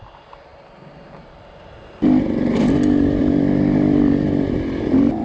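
Two-stroke dirt bike engine running quietly, then suddenly opened up about two seconds in and held at high revs with a steady, loud note under throttle. The note eases a little near the end.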